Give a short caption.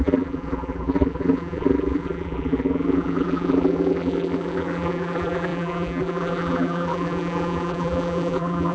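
Single-cylinder Honda dual-sport motorcycle engine heard from the rider's seat over wind rush.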